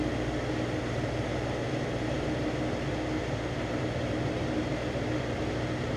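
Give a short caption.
Metal lathe running steadily while turning Delrin stock.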